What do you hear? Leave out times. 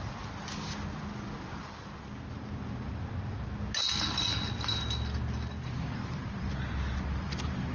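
Steady low outdoor background rumble with a few faint clicks.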